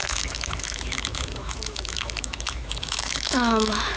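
Small plastic packaging crinkling and crackling in the hands as a toy is unwrapped, in quick irregular crackles. A brief vocal sound that falls in pitch comes near the end.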